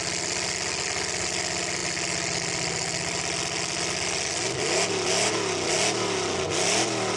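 Mud-bogging pickup truck's engine running steadily, then from about four seconds in revving up and down again and again, about four times, as its tires spin and throw mud.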